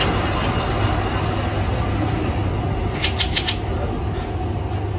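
Steady low machine hum while the lathe's three-jaw chuck stands stopped; about three seconds in, four quick sharp metallic clicks as the chuck is worked loose by hand to free the part.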